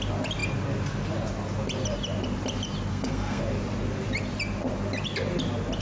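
Marker writing on a board: a scatter of short, high squeaks and small taps, over a steady low hum.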